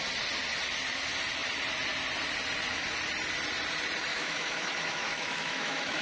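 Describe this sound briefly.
Large band sawmill running, its blade cutting lengthwise through a teak slab with a steady, unbroken mechanical noise.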